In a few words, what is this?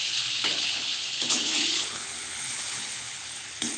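frying food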